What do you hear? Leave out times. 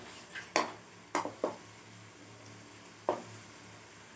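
Wooden spatula stirring in a metal kadai, knocking against the pot in a string of sharp clacks at irregular intervals.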